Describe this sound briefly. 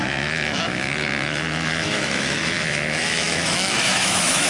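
Several motocross dirt bikes running on a dirt track, their engines revving up and dropping off over and over as the riders accelerate out of turns and over jumps, several bikes overlapping at once.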